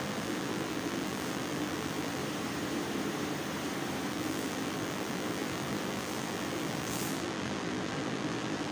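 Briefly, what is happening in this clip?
CNC laser cutting machine cutting a steel sheet, giving a steady hiss and hum.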